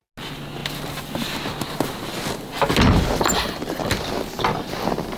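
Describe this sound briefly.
A shed's double doors being unlatched by hand: a string of clacks and knocks from the latch hardware and doors.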